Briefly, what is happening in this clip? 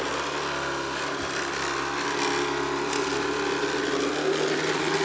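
Shark cordless stick vacuum running while it is pushed over carpet: a steady motor hum whose pitch shifts now and then as the head moves.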